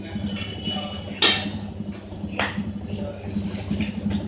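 Godrej top-load washing machine running with a steady low motor hum, broken by three sharp clicks, the loudest about one and a half seconds in.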